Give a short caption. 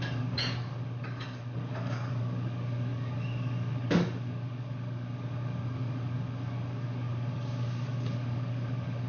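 A steady low hum in a kitchen, with a few sharp knocks and clinks of dishes and cookware being handled.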